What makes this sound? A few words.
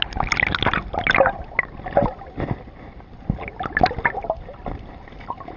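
water splash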